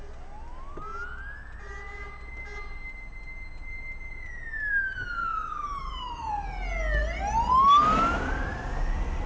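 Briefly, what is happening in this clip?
Fire engine sirens wailing, heard from inside a car over a low steady cabin rumble.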